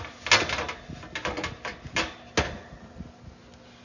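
A round metal baking pan slid into an oven and onto its wire rack: a quick run of metallic scrapes and knocks, loudest about half a second in, dying away after about two and a half seconds.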